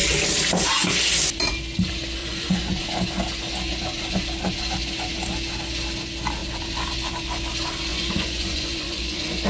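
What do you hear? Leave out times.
Chef's knife tapping and scraping on a plastic cutting board as green chilies are sliced and handled.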